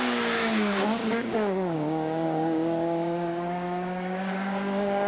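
Rally car engine running hard at high revs, dropping sharply in pitch about a second in, then climbing steadily as the car accelerates again.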